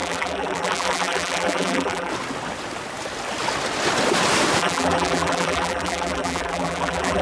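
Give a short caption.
Ocean surf.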